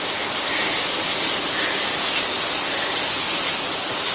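A steady, even hiss, with a frightened woman's faint short breaths heard over it now and then.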